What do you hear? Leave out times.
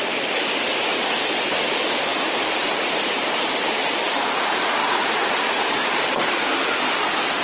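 A waterfall's white water rushing over rocks.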